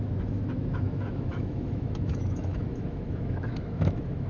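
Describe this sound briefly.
Steady low hum of the car heard from inside its cabin, with a blue heeler (Australian cattle dog) panting and giving a few short whines.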